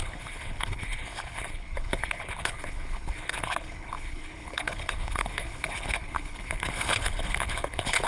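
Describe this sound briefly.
Mountain bike clattering and rattling as it is ridden fast over a bumpy dirt singletrack, tyres rumbling on the dirt.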